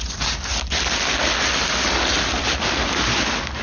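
The folded fabric of an airblown inflatable rustling and crinkling as it is handled and pulled out of a cardboard box, a continuous rustle from about a second in.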